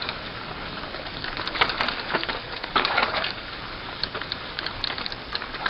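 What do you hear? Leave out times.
Mountain bike riding fast down a rocky dirt trail: a steady rush of tyre and trail noise with scattered sharp knocks and rattles as the bike runs over stones.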